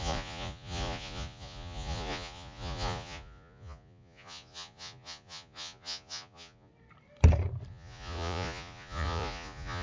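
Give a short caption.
Paper towel rubbing and wiping over a bag.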